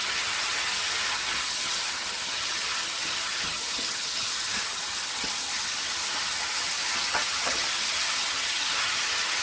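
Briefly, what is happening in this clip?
Squid stir-frying in a hot frying pan, a steady sizzle stirred with a wooden spoon.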